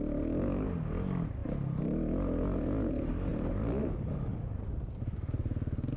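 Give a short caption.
Husqvarna 701 Enduro's single-cylinder four-stroke engine on the throttle over dirt.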